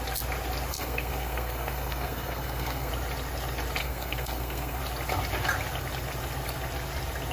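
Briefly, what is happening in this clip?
Puris deep-frying in hot oil in a steel pan: a steady sizzle with scattered sharp pops.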